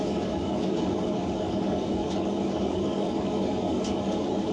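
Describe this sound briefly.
Steady roar of a gas forge burner, with a few faint sharp crackles as the red-hot punch tip is dipped into the quench oil.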